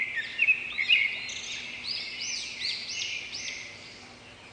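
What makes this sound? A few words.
bird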